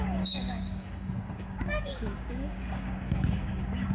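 A football kicked on an artificial pitch: two sharp thuds close together near the end, the loudest sounds here, over children's voices calling from around the pitch. A short high ringing tone sounds about half a second in.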